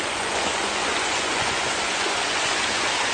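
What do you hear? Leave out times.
Steady hiss of lake water spilling over the top of an earthen levee and running down a muddy wooded gully. A few sharp snaps and rustles of footsteps through brush stand out.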